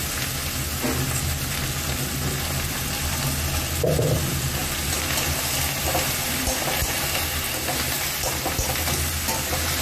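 Ash gourd pieces sizzling in hot oil in a kadai, while a metal spatula stirs them and scrapes and knocks against the pan. The sharpest knock comes about halfway through.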